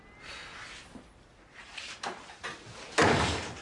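A door shut hard: one loud slam about three seconds in, after some quiet rustling and shuffling.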